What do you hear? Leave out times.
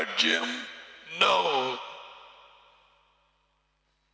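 A man's voice over a microphone making three short, drawn-out utterances, each falling in pitch, with a long echo trailing after each.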